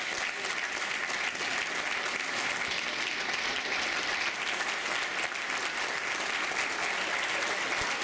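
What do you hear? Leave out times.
Audience applauding.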